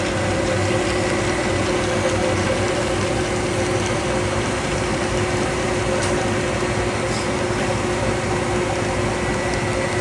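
Gelato batch freezer running steadily during extraction, its motor and refrigeration giving an even hum with a few steady tones while the finished gelato is pushed out of the discharge spout.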